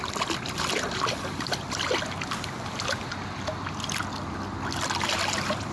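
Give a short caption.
Small, irregular splashes and trickling in shallow water as a live carp is eased off the shore and flaps its way into deeper water.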